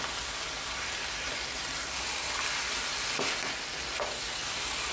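Chicken livers and sliced onions sizzling steadily in a frying pan as they are stirred with a wooden spoon, with a few sharp clicks, three of them close together a little past halfway.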